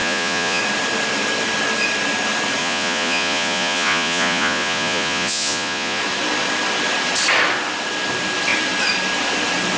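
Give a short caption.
Induction brazing machine running with a steady high whine over constant machine noise while it heats diamond segments to braze them onto a saw blade core.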